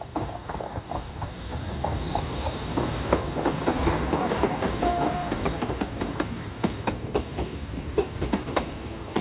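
Steam locomotive and its passenger carriages passing close by, wheels clacking rhythmically over rail joints. The clatter builds to its loudest about three and a half to four and a half seconds in as the engine goes past, with a brief squeal near the middle.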